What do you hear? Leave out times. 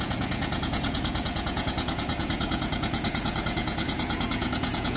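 John Deere Model R's big-bore two-cylinder diesel engine working hard under load while pulling a weight-transfer sled: a steady, rapid run of evenly spaced exhaust beats.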